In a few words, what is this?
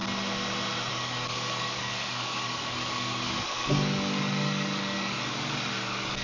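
belt sander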